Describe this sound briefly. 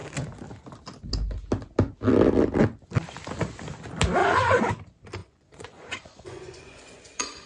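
Zipper of a hard-shell suitcase being pulled shut in several long strokes, mixed with the rustle and scrape of packed clothes and the lid being pressed down.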